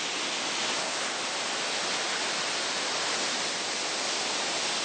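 Steady rushing noise of ocean surf on a beach.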